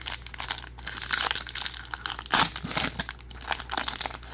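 Foil-lined Donruss baseball card pack being torn open, its wrapper crinkling in a dense run of sharp crackles, loudest about two and a half seconds in.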